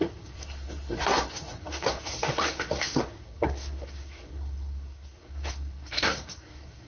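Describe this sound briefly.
Sticks of soft pastel clicking and rattling against each other and their tray as they are picked through in search of a white, in a loose run of short clicks and scrapes.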